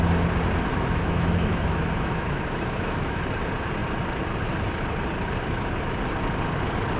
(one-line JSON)
{"title": "Zhishan Rd., Taimali Township - Street corner", "date": "2014-09-05 10:58:00", "description": "Street corner, next to the convenience store, Parking\nZoom H2n MS +XY", "latitude": "22.61", "longitude": "121.01", "altitude": "15", "timezone": "Asia/Taipei"}